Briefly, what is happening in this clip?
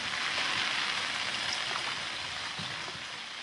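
Steady water hiss, like rain or a stream, with a faint low hum beneath it.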